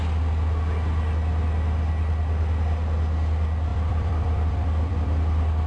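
Pakistan Railways passenger coaches rolling slowly past the platform: a loud, steady, deep rumble.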